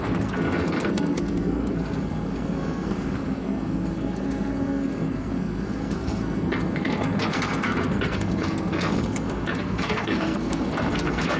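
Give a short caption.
Hydraulic excavator's diesel engine running steadily under digging load, heard from inside the cab, with frequent clanks and rattles as the bucket works wet mud.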